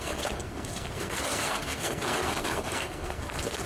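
Fabric rustling as the bunched mesh bug net is handled and pushed into its small stuff sack, with a single sharp click about half a second in.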